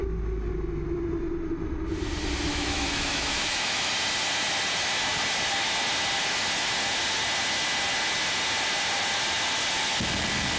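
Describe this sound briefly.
Two jet dragsters' turbine engines running side by side with afterburners lit: a loud, steady roar with a high turbine whine.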